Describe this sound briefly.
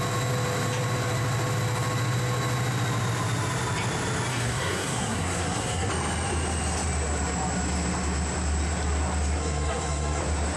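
Freight cars rolling past at close range, with a steady high wheel squeal that slowly falls in pitch.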